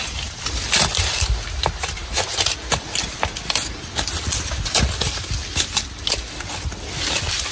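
Irregular light knocks and clicks, a few a second, over a low steady rumble.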